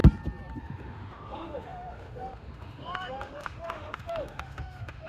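A rubber kickball kicked hard: one sharp thump about a third of half a second in, the loudest sound here. Players and spectators shout and call out over the rest of the play.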